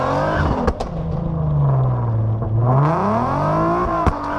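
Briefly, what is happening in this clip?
Car engine being revved hard, its pitch sweeping up and down again and again.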